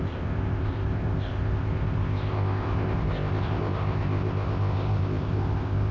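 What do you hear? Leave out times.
Downtown street traffic noise, steady throughout.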